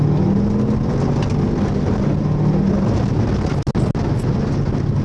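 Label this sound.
rally car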